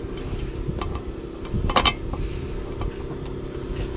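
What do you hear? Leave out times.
Short metallic clicks and clinks as a sacrificial anode is handled and fitted onto a sailboat propeller's hub.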